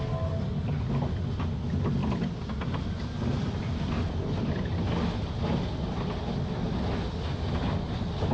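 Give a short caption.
CAM Baby Kart powered junior coaster train rolling along its track, ridden from the back row: a steady low rumble with rapid clicking and clatter from the wheels.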